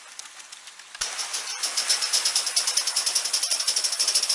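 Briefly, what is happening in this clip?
Gauge 1 live-steam model locomotives: a fast, even stream of exhaust beats over steam hiss.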